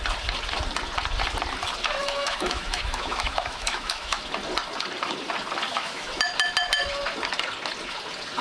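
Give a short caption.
Wooden chopsticks beating raw eggs and chopped pork in a ceramic bowl: fast, irregular clicks of the sticks against the bowl with the wet slop of the mixture.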